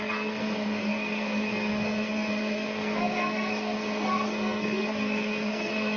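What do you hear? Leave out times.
Philips countertop blender motor running steadily, blending a liquid chocolate pudding mix.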